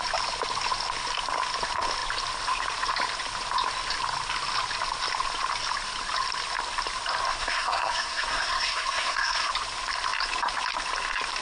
Vyžuonos, Lithuania, lake Baltys underwater
Underwater microphone in lake Baltys